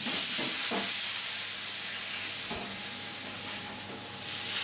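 Water poured onto a preheated metal baking tray inside a hot oven, boiling off at once with a loud hiss and sizzle of steam to steam the baking bread. The hiss eases a little about four seconds in, then swells again.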